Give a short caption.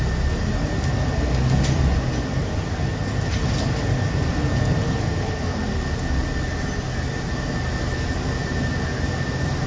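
Scania L94UB city bus heard from inside the saloon while under way: a steady low rumble from the rear engine and drivetrain, with rattles from the body and fittings and a faint steady high whine.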